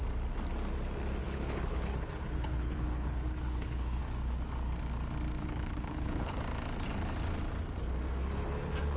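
Steady running noise of a moving vehicle on a dirt road: a constant low rumble with a faint engine hum.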